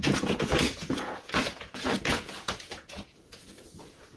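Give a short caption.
Box cutter slicing through packing tape and cardboard on a shipping box, with scraping and rustling of the cardboard as the box is handled.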